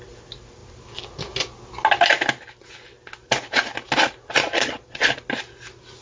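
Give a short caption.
Plastic slime jars and a plastic tub being handled: scattered light clicks and taps.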